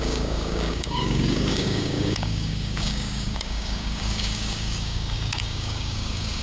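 Baitcasting reel being cranked through a steady retrieve: a low mechanical whir, with a few sharp clicks.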